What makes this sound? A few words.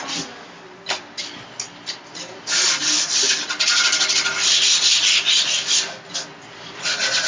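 sandpaper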